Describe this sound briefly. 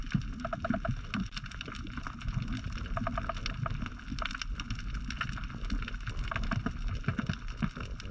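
Muffled underwater sound picked up by a diving camera: a steady low rumble of moving water with scattered clicks and crackles.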